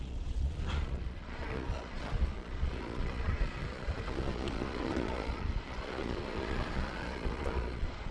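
Mountain bike rolling along a dirt trail: wind buffeting the camera microphone over a steady rumble of tyres and bike rattle, with scattered clicks. A brief high ringing tone comes near the end.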